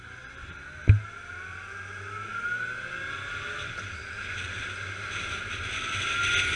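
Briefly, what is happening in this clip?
Motorcycle riding heard from a bike-mounted camera.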